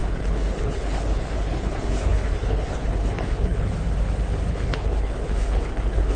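Steady low rumble of background noise, with a faint click about four and a half seconds in.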